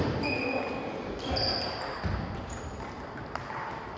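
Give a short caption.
Table tennis balls bouncing and clicking in a gym hall, with scattered louder knocks, short high squeaks and background voices.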